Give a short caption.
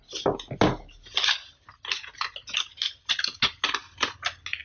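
Cardboard packaging and a plastic bag being handled: irregular rustling, crinkling and scraping, with a few heavier knocks as things are set down on the table.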